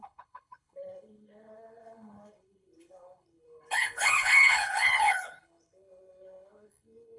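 Junglefowl rooster (ayam hutan) crowing once, about four seconds in, a single loud crow lasting about a second and a half.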